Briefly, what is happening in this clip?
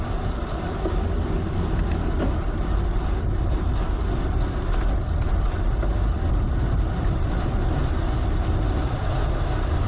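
Steady rushing noise of a moving bicycle ride: wind on the camera microphone, heaviest in the low rumble, with tyres rolling on the road.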